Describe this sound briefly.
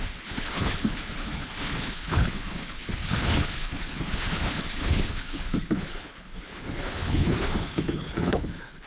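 Sheets and a sleeping bag rustling and swishing as they are shaken out and spread over a bed, with scattered soft knocks of someone shifting on the mattress.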